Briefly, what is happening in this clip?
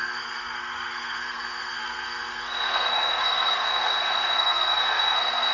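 Diesel locomotive engine sound from a Soundtraxx sound decoder in an HO-scale SD40T-2 model, playing through its small ported speaker box: a steady idle with several humming tones.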